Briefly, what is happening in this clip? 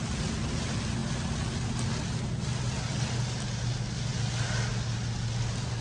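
Inside a car driving through heavy rain: a steady low drone of engine and road under a constant hiss of rain on the glass and tyres on the wet road.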